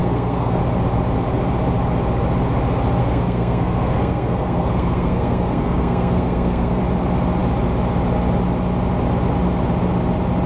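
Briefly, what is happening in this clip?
Cessna 150's Continental O-200 four-cylinder engine and propeller droning steadily in flight, heard inside the cockpit.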